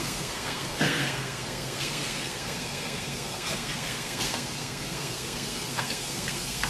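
Steady hiss of a close microphone with faint, scattered mouth clicks of closed-mouth chewing, and a brief rustle of a paper napkin wiped across the mouth about three and a half seconds in.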